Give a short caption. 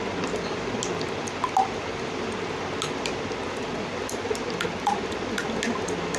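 Eggs and oil being beaten by hand with a spoon in a bowl: a soft wet squishing, with irregular light clicks and taps of the spoon against the bowl.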